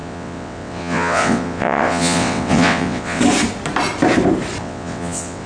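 Kitchen knife cutting through firm raw pumpkin and knocking on a plastic cutting board, about five cuts a little under a second apart.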